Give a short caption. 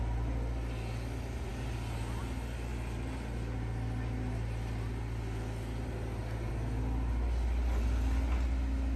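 Sumitomo SH long-reach excavator's diesel engine running steadily as the boom and bucket work, a low drone with a humming tone that drops in and out.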